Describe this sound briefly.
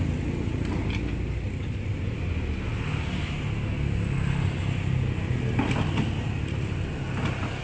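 Motorbikes passing along the street close by.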